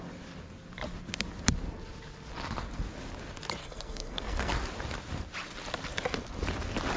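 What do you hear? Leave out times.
Someone moving on skis through deep snow: irregular crunching and swishing steps, with a couple of sharp knocks.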